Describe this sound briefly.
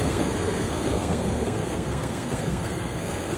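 Whitewater of a steep rocky stream rushing and splashing over boulders, a steady, even rush of water.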